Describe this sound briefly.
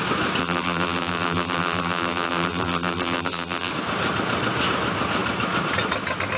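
Engine-driven concrete mixer and bucket-hoist machinery running steadily.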